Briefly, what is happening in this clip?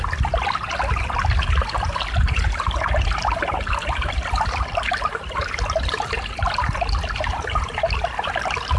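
Spring-fed woodland creek running in a steady trickle and splash over a low rock ledge into a shallow pool.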